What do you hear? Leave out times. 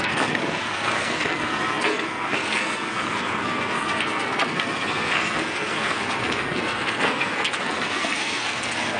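Tractor-drawn sod harvester running: a dense, steady mechanical rattle of the cutter and conveyor over the tractor engine, with a few sharp knocks.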